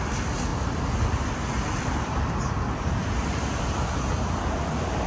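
Steady outdoor background noise: a low rumble with a hiss above it, even throughout with no distinct events.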